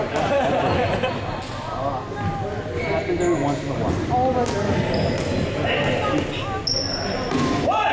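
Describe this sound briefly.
Dodgeballs bouncing and smacking on a hardwood gym floor and off players, echoing in a large gym, with players shouting.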